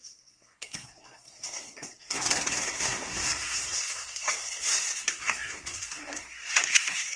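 Aviary birds calling, among them doves cooing, over a rustling noise with scattered small clicks that starts about two seconds in.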